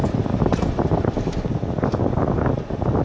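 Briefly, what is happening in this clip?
Road noise inside a car's cabin: tyres rumbling over a dirt road, with a few sharp ticks, likely from gravel.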